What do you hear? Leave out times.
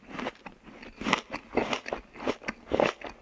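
A toddler chewing and biting on a disposable medical face mask.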